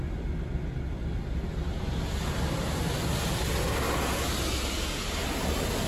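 Belanger Vector in-bay automatic car wash running, heard from inside the car's cabin: a low rumble, then a steady rushing hiss that swells in about two seconds in.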